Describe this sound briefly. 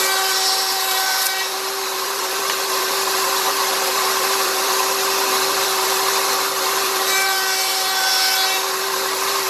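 Router motor on a CNC router table running steadily with a constant high hum.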